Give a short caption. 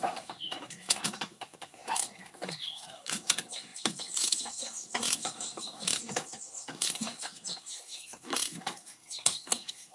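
Irregular metallic clicks, taps and clinks of hand tools and parts being fitted to a motorcycle engine's cylinder head and valve gear.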